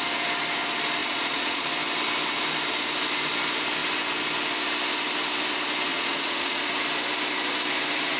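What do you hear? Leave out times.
Water-fed bridge saw cutting a stone slab with its large diamond blade under a water spray: a steady mechanical noise with several steady tones held throughout.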